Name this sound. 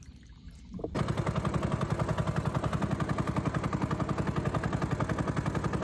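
boat engine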